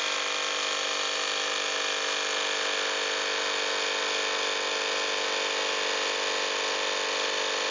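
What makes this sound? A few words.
air compressor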